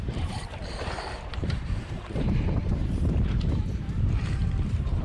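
Wind buffeting the camera microphone as a rough, irregular low rumble, growing stronger about halfway through, with water washing against the jetty rocks.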